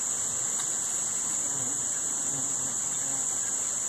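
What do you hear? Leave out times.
Steady, shrill insect chorus, an unbroken high-pitched trilling drone.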